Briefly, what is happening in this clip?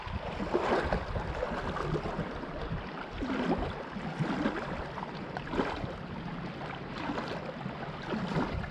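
Small lake waves lapping and sloshing right at the microphone at the water's edge, coming in irregular surges.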